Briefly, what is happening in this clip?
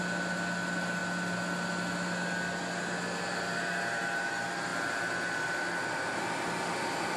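1966 Cleaver Brooks oil-fired boilers running: a loud, steady machine roar from the burners and their motors.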